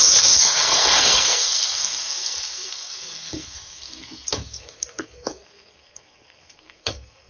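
Ghee-fried cashews, raisins and coconut pieces tipped from a hot pan into payasam: a loud sizzle for about a second that dies away over the next few seconds. Then a ladle stirring the payasam, with a few light knocks against the pot.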